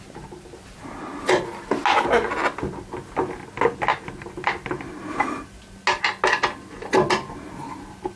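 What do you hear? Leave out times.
Irregular metallic clicks, clinks and knocks, with some rubbing, from hands and tools working the mounting fittings as an oil burner is fitted onto a boiler.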